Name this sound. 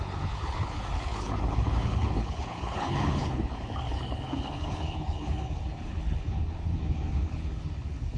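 car engine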